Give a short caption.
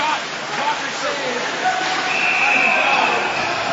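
Ice hockey arena ambience: faint spectator voices mixed with scattered knocks from sticks and puck.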